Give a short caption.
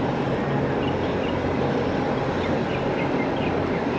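Steady low drone of a crude oil tanker's engine and machinery as the ship glides past close by, with faint high chirps scattered through it.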